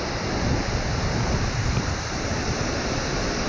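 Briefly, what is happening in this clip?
Steady roar of a waterfall pouring into a narrow rock gorge, with wind and spray buffeting the action camera's microphone.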